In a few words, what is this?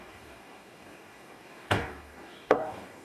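woodworking tools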